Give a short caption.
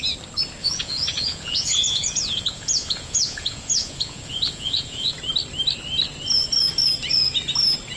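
Ashy tailorbird (jongkangan) singing: rapid runs of short, high chirps repeated almost without pause.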